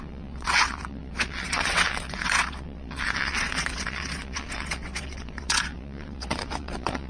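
Dry dog kibble rattling and crunching in a plastic bin as a plastic cup is scooped through it and tipped back, in a series of short pours. Near the end, a few single pieces click against the plastic cup.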